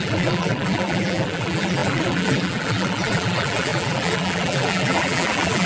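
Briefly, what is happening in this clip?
The V8 engine of a 1972 Chevy Nova SS pro street car is running steadily at low revs through its exhaust.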